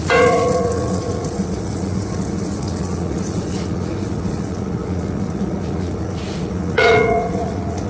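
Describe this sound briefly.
Three short ringing clinks of a ceramic bowl knocking against a cast iron skillet as sugar is shaken out of it.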